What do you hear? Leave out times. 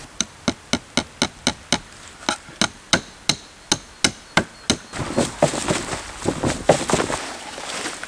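Hand-work sounds while assembling a wood-and-leather bellows.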